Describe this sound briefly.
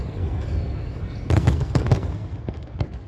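Aerial firework shells bursting overhead in quick succession.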